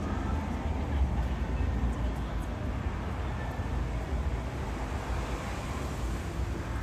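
City street ambience: a steady low rumble of passing traffic with the murmur of passers-by talking.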